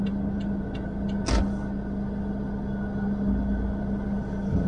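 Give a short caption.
Car cabin sound of a car rolling slowly: a steady low engine hum over road rumble.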